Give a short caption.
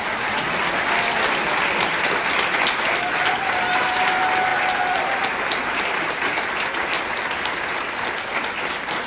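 Audience applause.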